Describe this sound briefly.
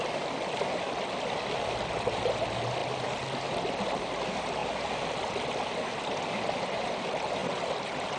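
Snowmelt stream flowing steadily over rocks, a constant rippling of water.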